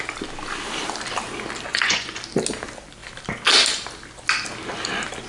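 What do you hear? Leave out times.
Close-miked wet chewing, lip smacking and sucking on sticky, gelatinous pig feet, with scattered short smacks.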